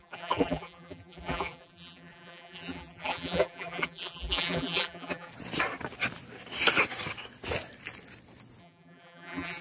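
An excited dog playing and jumping about close by, paws scuffling in sandy dirt, with sounds from the dog itself, in irregular bursts.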